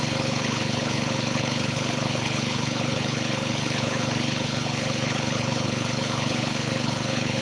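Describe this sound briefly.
An engine running steadily nearby, an even low drone with a slight regular pulse and no change in speed.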